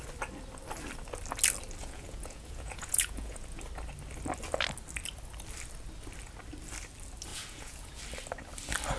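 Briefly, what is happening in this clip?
Close-miked chewing and biting of pork leg curry with rice, eaten by hand, with many small wet clicks from the mouth.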